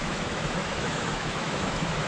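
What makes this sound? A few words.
stream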